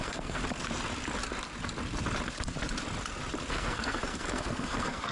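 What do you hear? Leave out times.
Mountain bike rolling over a rough dirt and rock trail: tyres on dirt, with the chain and frame rattling and wind rumbling on the camera microphone.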